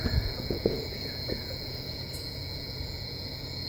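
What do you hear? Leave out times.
Steady high-pitched chorus of night insects.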